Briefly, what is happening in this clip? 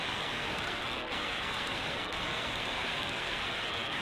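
Steady, loud static-like hiss from badly overloaded, clipped recording audio.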